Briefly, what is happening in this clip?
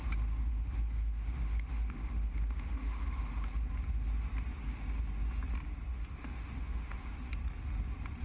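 Steady wind buffeting the microphone of a camera mounted on a hang glider in free flight: a loud, deep rumble of rushing air.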